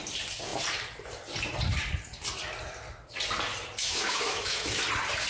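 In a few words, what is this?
footsteps in water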